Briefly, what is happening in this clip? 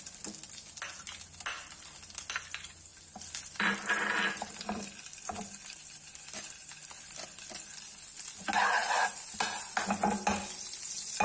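Butter sizzling in a non-stick frying pan, with scattered taps and scrapes of a spoon against the pan.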